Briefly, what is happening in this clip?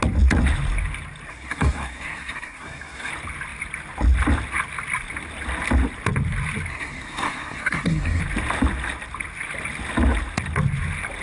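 C1 sprint canoe being paddled hard.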